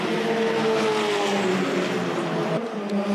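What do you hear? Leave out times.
Single-seater formula race cars passing at speed, engines at high revs, each engine note dropping in pitch as the car goes by. Two passes.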